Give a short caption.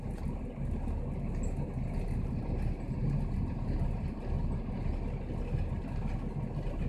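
Transit bus heard from inside the passenger cabin.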